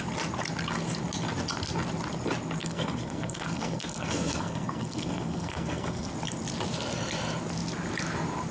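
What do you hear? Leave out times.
Two people eating biryani by hand, heard close up: irregular chewing and mouth sounds with scattered small clicks and crunches. A steady low hum runs underneath.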